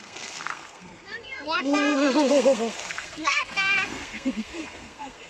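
Small sea waves washing in over bare feet at the shoreline, with a voice calling 'mami' in a long, wavering cry about a second in and again near the middle as the cold water reaches the feet.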